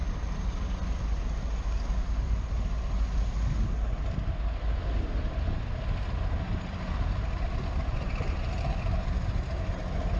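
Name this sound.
diesel locomotive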